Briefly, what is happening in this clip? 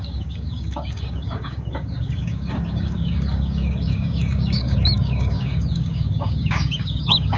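Baby chick peeping: a rapid, continuous run of short high peeps, with scattered small crackles as eggshell and straw are handled.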